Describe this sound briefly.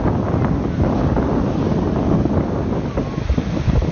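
Wind buffeting the microphone over choppy sea surf breaking and washing onto the beach, a steady rough rumble.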